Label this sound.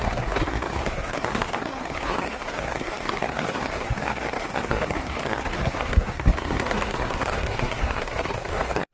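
rain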